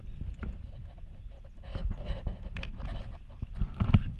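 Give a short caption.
Close handling noise on a chest-mounted action camera: jacket rustling and knocks of the landing net's frame against the body while a brown trout is netted, with water sloshing.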